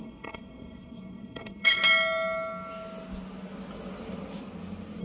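A steel combination wrench on the camshaft sprocket bolt clinks lightly twice, then gives a sharp metallic clang about two seconds in that rings like a bell and fades over about a second. A low steady hum runs underneath.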